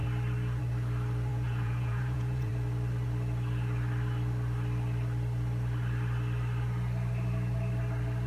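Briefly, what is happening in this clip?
Hot-air rework station blowing steadily through its nozzle: a constant whir of air over a strong low hum. It is heating a logic-board chip to melt its solder so the chip can be lifted off.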